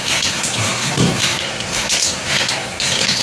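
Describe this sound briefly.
A small amount of cooking fat heating in an aluminium kadai, crackling with irregular sharp pops.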